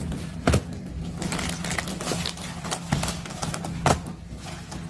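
Plastic mailer bag crinkling and rustling under hands, with a few sharp taps or clicks spread through it.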